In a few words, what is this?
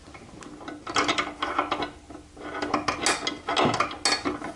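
bandsaw pulley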